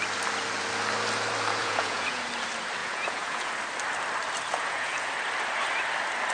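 A flock of helmeted guinea fowl calling, with scattered short chirps and harsh chatter. A low steady hum, such as a passing engine makes, fades out about two seconds in.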